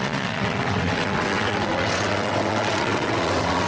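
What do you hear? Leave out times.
Engines of several stock pickup race trucks running hard around an oval track, their pitch rising and falling as the trucks pass and lift for the corners.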